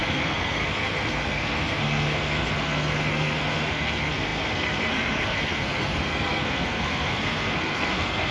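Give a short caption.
Steady hiss of heavy rain.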